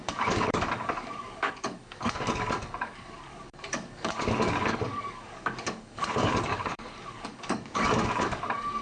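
Recoil starter rope pulled repeatedly, about five pulls, cranking a Tecumseh snowblower engine over for a compression test; each pull is a whirring rush of the rope and the engine turning over without firing.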